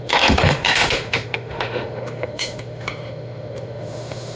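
A metal spoon clinking and scraping against a stainless steel rice bowl: a quick flurry of clinks in the first second, then a few single clinks.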